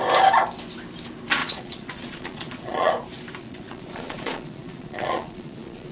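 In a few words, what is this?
macaw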